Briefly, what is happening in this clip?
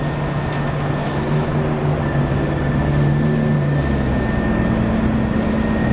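Interior sound of an Alexander Dennis Enviro400 Hybrid diesel-electric double-decker bus on the move: a steady low engine drone and a high electric motor whine over road noise, with scattered small rattles.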